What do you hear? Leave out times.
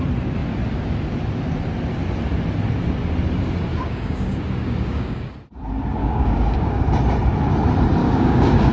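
City road traffic: cars and buses passing through a busy intersection as a steady low rumble.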